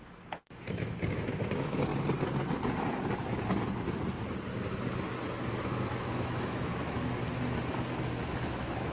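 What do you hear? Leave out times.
Car engine and road noise heard from inside the cabin while driving, a steady hum with the engine note climbing in pitch a few times as the car accelerates. The sound changes abruptly a few times as the clips cut.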